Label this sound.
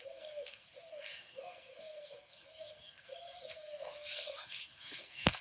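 dove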